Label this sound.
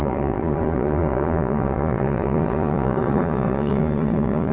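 engine noise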